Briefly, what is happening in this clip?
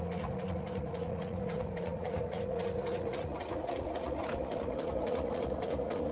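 Domestic electric sewing machine stitching at a steady, fast pace: an even run of needle strokes over the motor's hum.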